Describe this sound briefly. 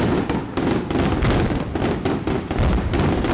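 Aerial fireworks shells bursting in a rapid, almost unbroken barrage of very loud bangs during the display's finale.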